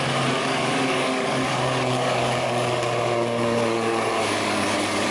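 Diesel semi-tractor engine running hard under heavy load as it pulls a weight-transfer sled, a steady loud note that drops slightly in pitch about four and a half seconds in as the load builds.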